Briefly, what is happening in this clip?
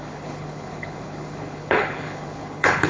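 Eggs being cracked on the edge of a bowl and emptied in: scattered light taps and clinks of shell against the bowl.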